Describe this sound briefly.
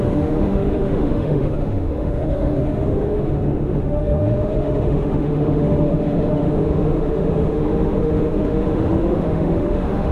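Suzuki Hayabusa's inline-four engine running at road speed, its pitch rising and falling with the throttle, over steady wind rush on the microphone.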